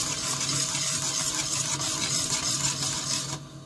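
Wire whisk stirring a cocoa-milk pudding mixture in a stainless steel pot as it heats towards the boil, a steady swishing and scraping that stops about three and a half seconds in.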